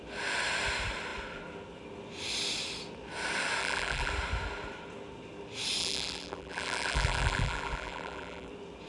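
A woman breathing deeply and slowly, about three in-and-out breaths, each a soft rush of air with a short pause between.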